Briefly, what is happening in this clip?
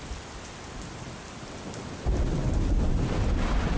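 Heavy rain falling steadily through a thunderstorm.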